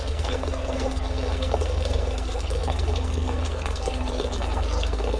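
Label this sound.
running water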